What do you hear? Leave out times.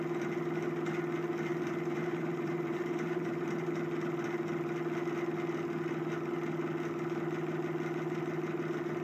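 Air-conditioner compressor running bare, out of its shell, with its motor windings and pump exposed: a steady mechanical hum with two strong low tones under a rattly wash. It is smoking as it runs.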